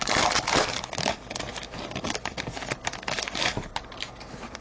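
Foil wrapper of a football trading-card pack crinkling and tearing as gloved hands open it, loudest in the first second, then lighter scattered crinkles that die away.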